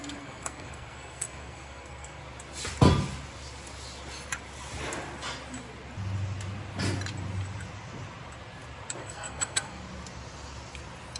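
Metal timing chain clinking and rattling against the camshaft sprockets as it is handled into place, with scattered small clicks and one sharp knock about two and a half seconds in.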